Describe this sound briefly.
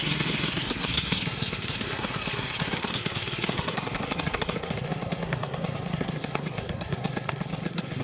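Paramotor engine idling steadily behind the pilot.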